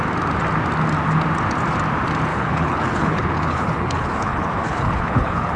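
Chevrolet V8 engine of a 1977 Camaro idling steadily with the hood up, with a constant low hum and faint ticking.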